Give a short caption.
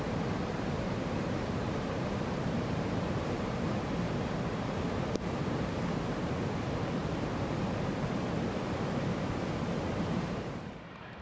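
White-water rapids of a mountain river rushing through a rocky gorge: a steady, loud, even roar of water.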